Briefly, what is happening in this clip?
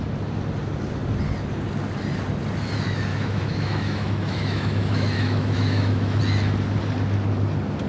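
Wind and water noise over a steady low boat engine hum.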